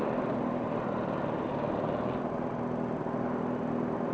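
Kawasaki Z1000's inline-four engine idling steadily.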